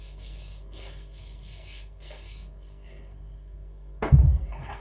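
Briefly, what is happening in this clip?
Wrist roller being worked.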